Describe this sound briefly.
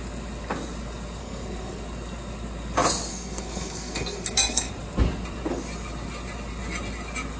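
Cookware and utensils being handled on a stovetop: scattered knocks and clinks of pots, pan and a whisk.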